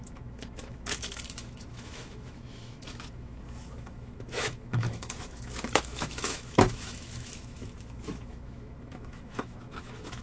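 Trading cards and plastic card holders being handled on a table: scattered clicks and brief crinkles, a few louder taps midway, over a low steady hum.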